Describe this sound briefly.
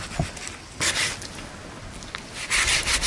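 A knife cutting raw lamb shoulder meat away from the bone on a wooden cutting board, with three main scraping, rasping strokes of the blade and a few light knocks in between.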